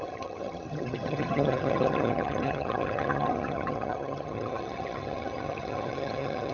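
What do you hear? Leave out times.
Underwater sound of scuba regulator exhaust bubbles: continuous muffled bubbling and gurgling that swells in several surges as divers breathe out.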